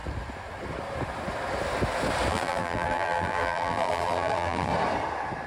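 Transport for Wales diesel multiple-unit train passing at speed, growing to its loudest about three and a half seconds in and then fading away. Gusty wind buffets the microphone throughout.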